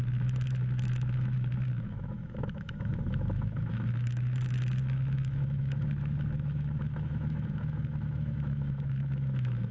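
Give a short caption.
ATV engine running steadily under way at an even throttle.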